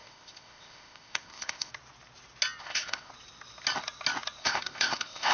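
Handheld gas torch: a series of sharp clicks as it is handled and triggered, then the flame lights about five and a half seconds in with a sudden, loud, steady hiss.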